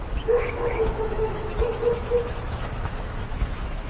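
Crickets chirping in a steady, fast-pulsing high trill. A faint wavering pitched call sounds from about a half to two and a half seconds in.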